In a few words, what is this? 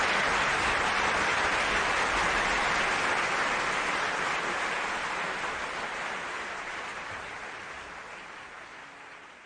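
audience applause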